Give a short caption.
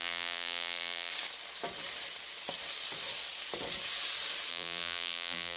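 Thin-sliced sirloin strips sizzling steadily in hot avocado oil in a very hot wok, searing to a crust. A wooden spatula stirs and scrapes the meat.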